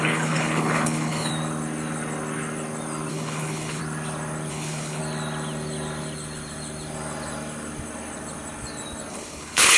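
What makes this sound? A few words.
rifle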